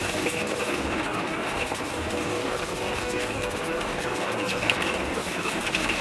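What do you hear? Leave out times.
Car driving: steady engine and road noise.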